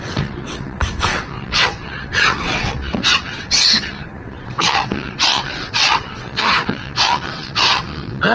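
A man panting hard from exertion: a run of short, sharp puffed breaths, roughly one every half second.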